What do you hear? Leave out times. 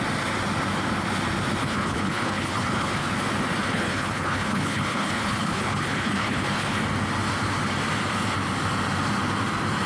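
Claas Lexion 670 combine harvester working in the crop, a steady engine and machinery drone.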